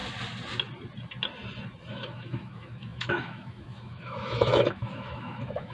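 A person sipping hot tea from a glass mug, one audible slurp a little after halfway, preceded by a few light clicks.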